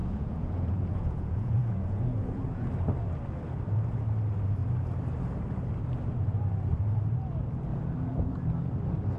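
Motorboat engines droning steadily, with wind buffeting the microphone and waves washing.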